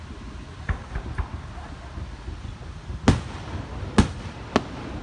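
Aerial firework shells bursting: a few fainter pops about a second in, then three loud, sharp bangs close together in the second half.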